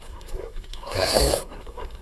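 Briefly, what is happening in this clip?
Close-miked eating sounds: wet chewing and bites of grilled sausage, and slurping of wide sesame-sauce mianpi noodles, with a few louder slurps.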